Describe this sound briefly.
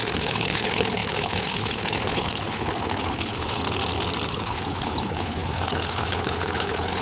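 Big supercharged V8 of a Pro Slammer drag car running steadily at idle, loud and low, with no hard revving.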